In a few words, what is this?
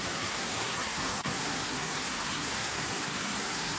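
river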